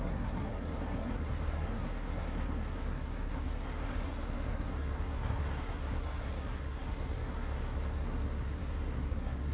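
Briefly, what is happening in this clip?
On-board sound of a BMW GS Adventure boxer-twin motorcycle being ridden through town: the engine runs steadily under loud wind noise on the microphone.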